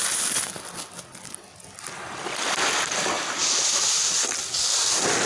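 Small waves washing up over a coral-gravel beach: a hiss with a crackle of shifting gravel that swells, fades after about a second, then builds again, with a few sharp clicks near the end.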